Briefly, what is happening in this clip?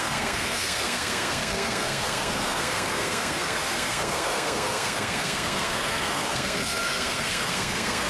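Loud, constant din of a forging shop, with several CNC forging hammers and presses running at once. No single hammer blow stands out from the noise.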